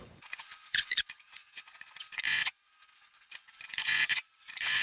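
A rolled sheet-steel exhaust cone being worked on a steel bar held in a vise: a few sharp metallic taps about a second in, then short rasping scrapes of steel on steel. The cone is being tapped with a small hammer to true it round.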